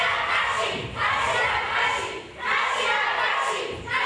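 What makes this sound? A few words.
group voices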